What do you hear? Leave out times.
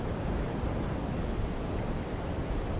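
Sailboat pounding through a rough sea.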